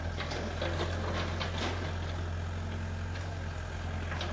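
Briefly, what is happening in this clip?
Hyundai wheeled excavator's diesel engine running with a steady low drone, with repeated bouts of clatter and scraping as it digs.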